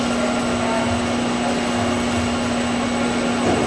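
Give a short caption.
Automatic bottle labeling machine and its conveyor running: a steady motor hum with one strong low tone and fainter high whines.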